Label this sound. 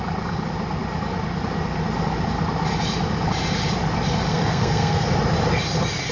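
diesel locomotive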